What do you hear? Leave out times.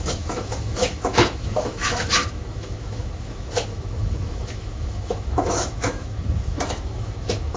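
Metal spatula scraping and clinking against a stainless steel pot while stirring spices into a thick masala base, in irregular bursts, over a steady low hum.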